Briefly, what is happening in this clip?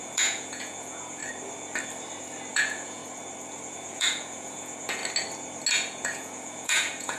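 Spoon clinking against a small glass bowl while mixing chopped mango with chili powder, salt and oil for pickle: about ten sharp clinks at an uneven pace.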